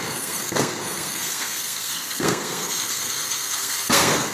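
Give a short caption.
Welded-wire mesh welding machine running: a steady mechanical hiss.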